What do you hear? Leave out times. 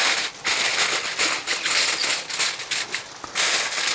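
Aluminium foil crinkling and crackling as it is pressed and folded over a baking dish to seal it airtight.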